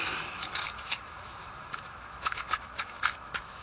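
Handling noise: a series of light, sharp clicks and taps as a wax-dipped tampon fire starter is picked up and handled, coming closer together in the last couple of seconds, after a hiss that fades in the first second.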